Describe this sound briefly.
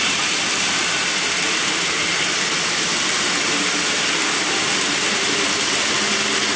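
Model trains running on a layout.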